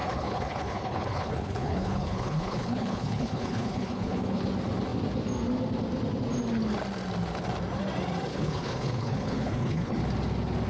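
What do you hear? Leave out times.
Car engines on a gravel lot of modified cars: a steady mix of engine noise throughout.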